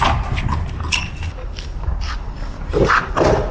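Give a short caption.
Racquetball rally on an outdoor concrete court: sharp pops of the rubber ball off racquet strings and the concrete wall, with shoe scuffs.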